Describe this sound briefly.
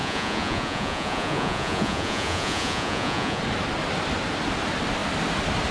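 Steady rushing and churning of water as the barrel gondolas of a Zierer Jet Skis ride are towed in a circle through the water basin, kicking up spray and waves, with wind buffeting the microphone.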